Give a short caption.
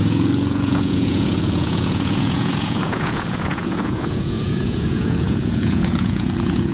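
A steady stream of cruiser and touring motorcycles riding past one after another, their engines running loudly, with engine notes rising and falling as individual bikes accelerate through the turn.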